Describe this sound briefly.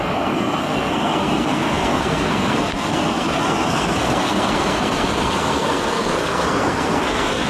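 Rain-swollen creek in flood, rushing over a concrete edge and churning into whitewater: a steady rush of water.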